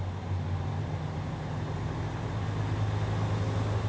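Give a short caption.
HOT7000-series diesel multiple unit pulling out of the station.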